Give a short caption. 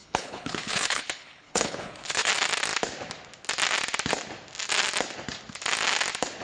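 Aerial fireworks going off.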